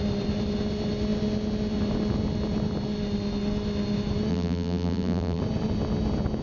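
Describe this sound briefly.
Quadcopter's brushless motors and propellers running steadily, heard from its own onboard camera, their pitch stepping up and down with the throttle over a constant rush of wind noise.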